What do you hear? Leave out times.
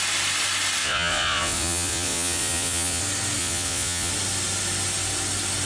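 Taylor CNC capacitor-discharge stud welder running its automatic cycle.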